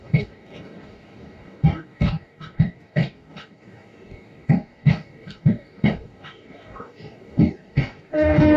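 Train wheels clacking over rail joints in pairs, about one pair a second. Near the end a train horn sounds for under a second.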